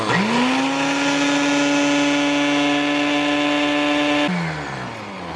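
Ninja Professional countertop blender blending aloe vera gel. The motor spins up to speed within half a second, runs as a steady high whine for about four seconds, then is switched off and winds down with a falling pitch.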